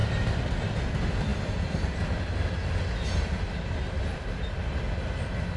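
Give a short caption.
Freight train cars rolling past close by: a steady heavy rumble with the wheels clacking over rail joints.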